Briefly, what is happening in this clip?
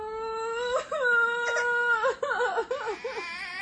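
Baby crying. After a quiet start it breaks into long wailing cries, pauses, wails again, and ends in short, broken sobs.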